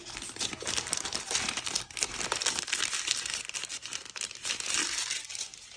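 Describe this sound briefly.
Plastic bag and tissue-paper wrapping crinkling and rustling as a battery charger is pulled out of its packaging, in two long bouts with a short pause between.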